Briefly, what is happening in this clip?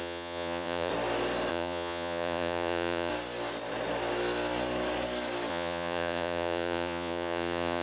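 Craftsman bench grinder running with a wire brush wheel, a punched steel lamellar plate pressed against it again and again to dull its sharp edges and strip off burrs.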